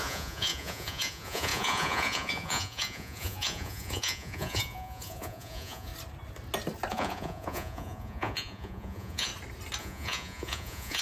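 Glass bottles clinking and knocking as they are handled, irregular clinks several times a second with a few short ringing notes.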